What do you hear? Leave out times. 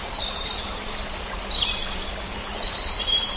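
Eurasian siskins calling: short high chirps and quick twittering phrases in scattered bursts, many sliding downward in pitch, over a steady background hiss.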